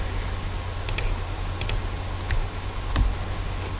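Computer mouse button clicking four times, quietly, starting about a second in at roughly one click every two thirds of a second, over a low steady hum.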